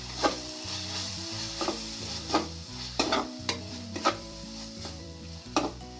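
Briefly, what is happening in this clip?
Steel spatula stirring and scraping corn masala around a stainless steel kadai over a steady sizzle of frying.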